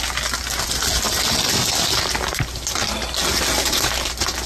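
Large silver plastic mailer bag crinkling and rustling as it is handled and lifted, loudest about two seconds in, then a few sharp crackles.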